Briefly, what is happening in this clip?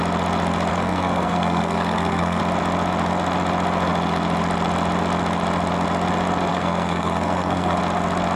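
Allis-Chalmers WD45 diesel tractor's six-cylinder engine working as it pulls a rollover plow.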